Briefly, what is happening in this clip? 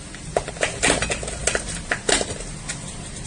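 Metal spoon scraping and clicking inside a cooked crab leg shell as the meat is dug out: scattered small scrapes and clicks.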